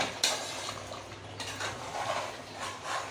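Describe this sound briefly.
A spatula stirs and scrapes chicken masala in an aluminium pressure cooker, with irregular knocks against the pot.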